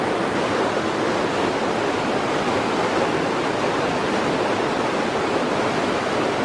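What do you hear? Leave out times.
Waterfall rushing steadily, a bright hiss of falling water.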